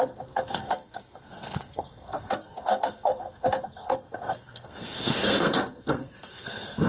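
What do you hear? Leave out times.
Swiss Army knife's small flat-head screwdriver clicking and scraping against the metal screw and band of a hose clamp on a water heater supply line, in scattered sharp ticks with a few longer scrapes.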